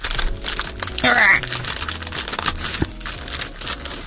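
Clear plastic bags crinkling and rustling as hands handle bagged merchandise, a steady run of small irregular crackles. A short high-pitched vocal sound comes a little over a second in.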